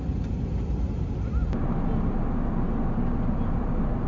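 Steady cabin noise of an Airbus A380 in cruise: a constant rush of airflow with a low engine hum. About one and a half seconds in it switches abruptly to another recording of the same noise, a little fuller and louder.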